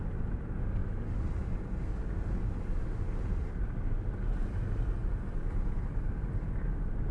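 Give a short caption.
Small motor-driven log splitter running, a steady low drone, with its wedge splitting logs fed against it by hand.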